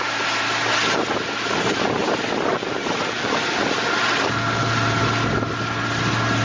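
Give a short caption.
Engine of a small motor launch running under way across open sea, with water rushing past the hull and wind buffeting the microphone.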